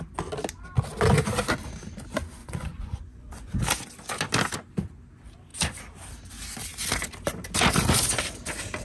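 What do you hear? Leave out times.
Cardboard and paper toy packaging being handled and opened: irregular rustles, scrapes and sharp knocks.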